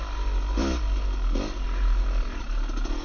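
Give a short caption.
Dirt bike engine rising and falling in pitch as the throttle is worked, with a heavy low rumble of wind on the microphone and knocks from the bike over rough ground.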